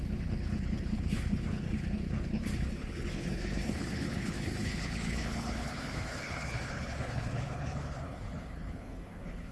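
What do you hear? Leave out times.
Street traffic and a Bombardier Flexity 2 tram running along the street, with a rising electric whine as the tram gets under way.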